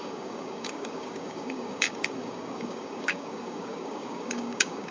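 Small die-cast toy tow truck handled in the fingers: a few sharp, scattered clicks of its metal and plastic parts over a faint steady hiss, the loudest near the end.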